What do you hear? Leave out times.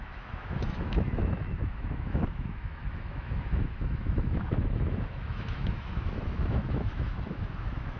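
Wind buffeting the microphone of a camera worn by a moving cyclist, a low, uneven rumble that rises and falls.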